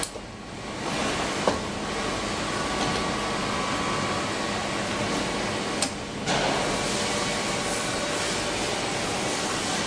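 Steady mechanical hum and noise of machinery running in a large workshop hall, with a faint steady tone through it. There are two sharp clicks, about 1.5 and 6 seconds in, and the noise dips briefly after the second.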